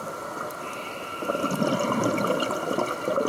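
Scuba regulator breathing heard underwater: exhaled bubbles gurgle out through the middle, then the hiss of an inhalation through the demand valve starts near the end.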